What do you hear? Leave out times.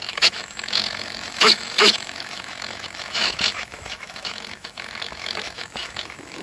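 Handling noise picked up by a camera mounted on the wing of an RC model airplane: faint scrapes, rustles and light knocks as the airframe is carried and set down.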